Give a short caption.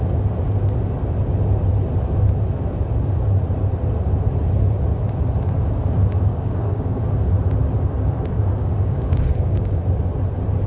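A car cruising at freeway speed: a steady low rumble of road and tyre noise with engine drone, with a couple of brief faint knocks.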